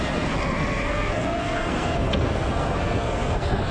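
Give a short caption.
Go-kart running hard around a polished concrete indoor track, its motor's pitch rising and falling with speed through the corners.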